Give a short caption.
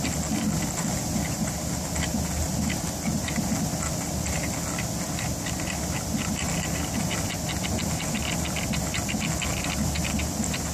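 Small motorized display turntable turning, its gears giving a faint, rapid, uneven ticking over a low hum.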